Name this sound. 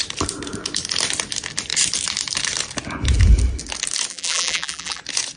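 card pack wrapper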